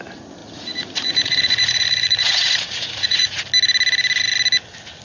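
Metal detecting pinpointer (Whites Bullseye TRX) buzzing in a dig hole: a rapid pulsing high tone that starts about a second in and cuts out briefly a few times as the probe moves through the soil. The buzz signals a metal target close to the probe. A short rustle comes a couple of seconds in.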